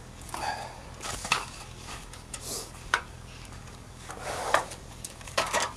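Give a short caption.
Thin perforated sheet-metal disc, the bottom grate for a burn barrel, being worked by hand against a wooden board.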